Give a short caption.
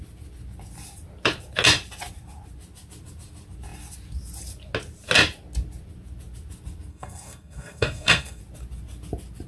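Paper edges being inked with an ink pad.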